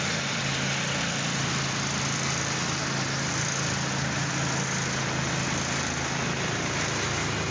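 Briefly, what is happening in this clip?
Asphalt paver's diesel engine running close by, a steady, loud mechanical drone with no breaks.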